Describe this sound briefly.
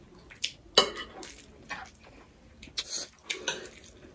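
Metal spoons clinking and scraping on ceramic plates, with chewing, in quiet, irregular scattered clicks.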